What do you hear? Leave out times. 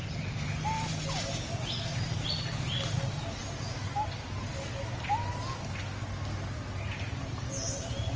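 Outdoor ambience with scattered short chirping calls, several of them rising in pitch, over a steady low hum.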